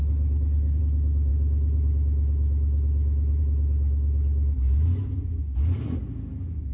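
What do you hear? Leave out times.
5.3 LS V8 engine of a 1967 Clark Cortez running with a steady low drone, heard from inside the cab.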